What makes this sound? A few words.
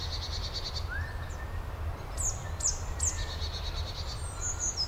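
songbird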